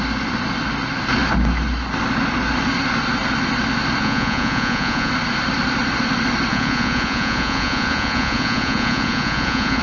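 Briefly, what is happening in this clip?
Fire engine idling steadily. Over it come a few sharp knocks and thumps.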